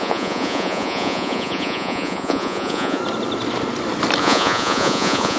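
Bicycle on the move: a steady rushing noise of tyres rolling and air going past, with a couple of light clicks about four seconds in.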